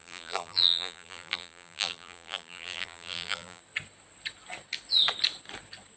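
Close-miked eating sounds: wet lip smacks and chewing clicks at irregular intervals as grilled chicken and boiled papaya leaves are eaten by hand.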